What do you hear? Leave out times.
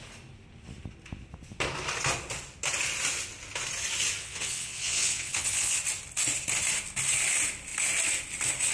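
Grinding machine crushing palm sugar.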